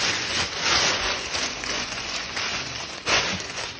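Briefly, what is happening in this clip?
Nylon fabric pop-up play tunnel rustling and crinkling as a small dog grabs it in its mouth, drags it about and burrows into it: a continuous run of irregular crackly scuffs.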